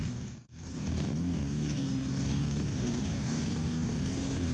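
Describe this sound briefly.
A procession of many motorcycles riding past at walking pace, their engines running together in a dense low rumble.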